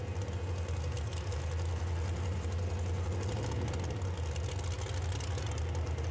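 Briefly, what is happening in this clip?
Supercharged pro modified 4WD pulling truck at full throttle dragging a pull sled.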